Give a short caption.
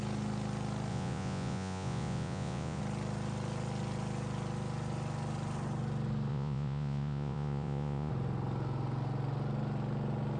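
Small motor boat's engine running steadily at cruising speed.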